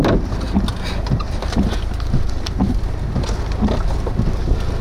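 Steady low rumble of wind buffeting a stopped vehicle, with irregular knocks and taps on the vehicle every half second or so.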